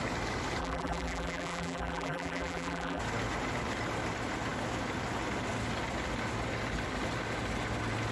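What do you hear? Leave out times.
DT-75 crawler tractor on the move, its turbocharged diesel engine running steadily, heard from the cab together with the clatter of its steel tracks.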